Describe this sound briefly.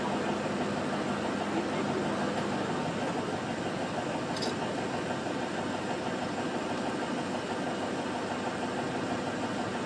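Vehicle engines idling steadily, with a few brief, faint high chirps here and there.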